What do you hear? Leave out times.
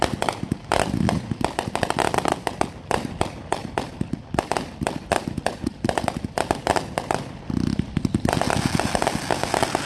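Fireworks display: a rapid, continuous run of bangs and crackling bursts.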